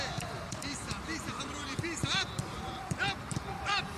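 Footballs being kicked on a grass pitch: a string of irregular sharp thuds, the sharpest about three-quarters of a second in, with players' short shouts and calls across the training ground.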